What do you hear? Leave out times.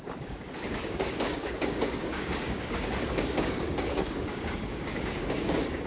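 R46 subway train running into a station, its wheels clattering over rail joints with a heavy rumble.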